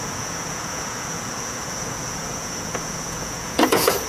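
A faint, steady high-pitched whine, then near the end a quick cluster of sharp clicks and knocks as the camera is handled and swung.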